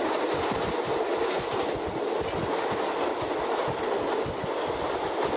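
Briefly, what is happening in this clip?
A State Railway of Thailand passenger train running at speed, heard from on board: a steady rumble and rushing noise with an uneven run of low knocks from the wheels over the track.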